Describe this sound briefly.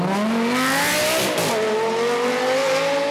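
Lamborghini Gallardo LP570-4 Super Trofeo Stradale's V10 with a Larini aftermarket exhaust, accelerating hard away, its pitch climbing with quick upshifts.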